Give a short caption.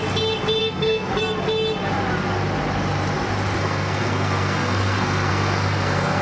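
Tractor engines running as a line of tractors drives past.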